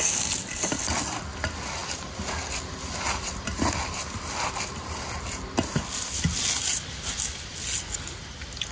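Bare hands kneading and squeezing a crumbly filling of chopped onion in an enamel bowl: soft squishing and rustling with scattered light clicks, one sharper click a little past halfway, over a low steady rumble.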